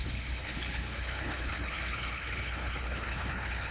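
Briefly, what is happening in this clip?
Steady low engine hum, like a motor idling.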